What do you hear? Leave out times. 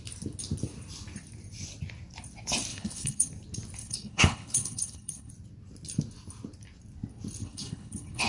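Two small dogs, a chihuahua-pug mix and a chihuahua, play-fighting: scattered short, sudden vocal sounds and scuffles.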